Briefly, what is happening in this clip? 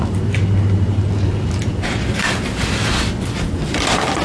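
Close-up eating sounds of chewing a fried seafood ball, mixed with the creaking and clacking of a styrofoam takeout box being handled and shut.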